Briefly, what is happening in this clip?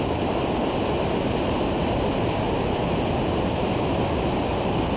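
Steady roar of ocean surf breaking along the beach, an even low rumble with no single wave standing out.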